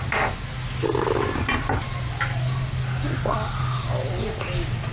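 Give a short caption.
A cleaver cutting down through a soft steamed yam bread.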